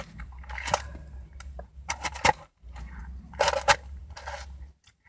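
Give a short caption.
Shaved ice being bitten and chewed: crisp, crackling crunches that come in dense spells with short pauses between them.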